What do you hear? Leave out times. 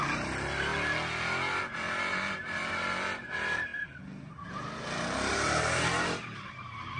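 Dodge Ram pickup doing donuts in a burnout: the engine revs up and down over and over while the rear tires spin and screech on the pavement.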